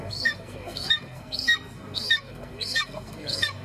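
A young captive-bred golden eagle on the falconer's glove gives a run of short, high, squealing calls, about six of them, one every half second or so. It is a bird imprinting on its handler.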